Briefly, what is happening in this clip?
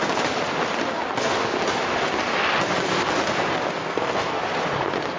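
A fireworks display: many aerial shells bursting at once, in a dense, unbroken crackle of rapid pops and bangs.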